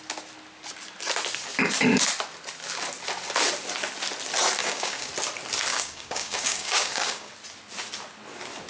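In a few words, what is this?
plastic wrapping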